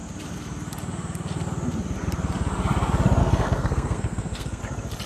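A motor vehicle passing, its engine sound growing louder to a peak about two and a half seconds in and then fading away.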